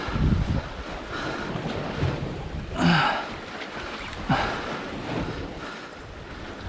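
Wind buffeting the microphone over the sound of sea waves washing against the shore, with two short louder bursts about two and a half and four seconds in.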